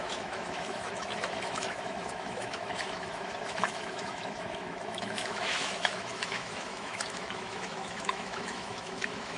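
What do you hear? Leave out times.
A steady motor hum with water trickling, broken by scattered sharp clicks and crackles.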